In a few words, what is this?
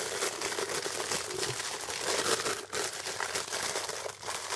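plastic wrapper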